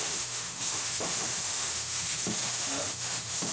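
Plastic bags and packing material rustling and crinkling as hands dig through a cardboard box, with a few sharp crackles.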